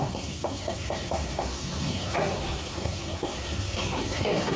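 Wooden spatula scraping and knocking against a non-stick frying pan, a quick run of light knocks in the first second and a half, over a steady sizzle of flour roux cooking for a white sauce.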